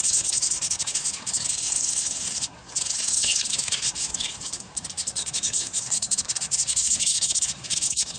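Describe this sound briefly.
Hand wet-sanding a carbon fiber shift surround with 800-grit sandpaper: a hissing scrape in runs of quick back-and-forth strokes, with brief pauses.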